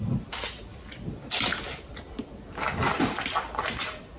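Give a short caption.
Boiled crawfish shells cracking and crackling as they are peeled by hand, in irregular sharp clicks.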